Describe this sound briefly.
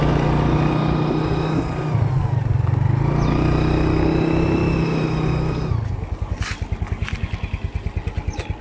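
Yamaha scooter's single-cylinder engine idling with a rapid even pulse.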